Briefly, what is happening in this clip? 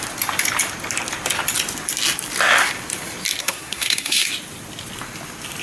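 Corrugated plastic split wire loom being handled as wires are fed into it: scattered small clicks and crinkling rattles.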